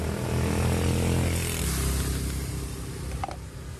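A motor vehicle's engine passing on the road, growing louder in the first second or two and then fading away.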